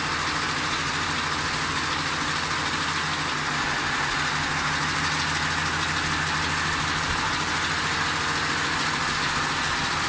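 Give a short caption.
Ford 5.4-litre three-valve V8 running at a lightly raised idle in drive, held on the brake, with both VCT solenoids connected.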